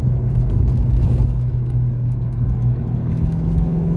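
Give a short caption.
A 1996 Ford Mustang GT's V8, fitted with cams, shorty headers and a Magnaflow H-pipe exhaust, heard from inside the cabin.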